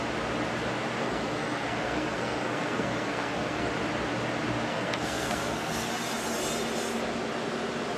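A steady machine hum with faint low tones, unchanged throughout, and a stretch of hissing rustle from about five to seven seconds in.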